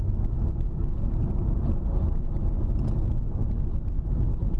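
Car driving, heard from inside the cabin: a steady low rumble of engine and tyres on the road. The engine's humming note drops away right at the start.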